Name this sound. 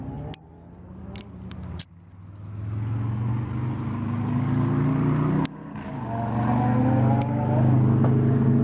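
vehicle engine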